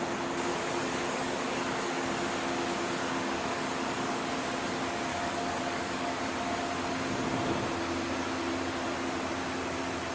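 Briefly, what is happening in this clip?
Steady machinery hum: an unbroken rushing noise with a few low droning tones that hold steady.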